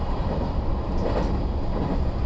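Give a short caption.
Running noise inside a Sendai Airport Railway SAT721 series electric train: a steady rumble of wheels on rail, broken by repeated clacks as the wheels pass over rail joints.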